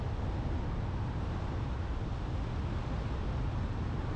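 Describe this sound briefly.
Steady road and wind noise from a car driving, a deep rumble of tyres and airflow on the microphone.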